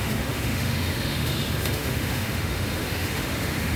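Steady low rumble of street traffic, with no single event standing out.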